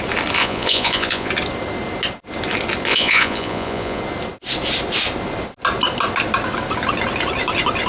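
Eggs cracked against a small glass bowl, a few sharp taps and clicks, then beaten with a wire whisk: a fast run of clinking against the glass from about five seconds in.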